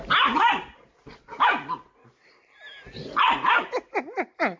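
Cane Corso puppy barking during rough play-fighting with his mother: several loud barks, then a quick run of four short falling yelps near the end.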